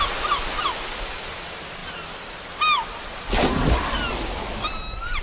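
Open-sea ambience: a steady wash of waves with seabirds giving short, curving cries every second or so, and a brief whoosh about three seconds in.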